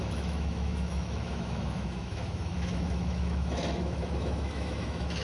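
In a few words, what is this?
excavator engine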